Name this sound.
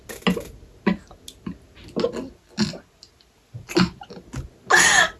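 laughter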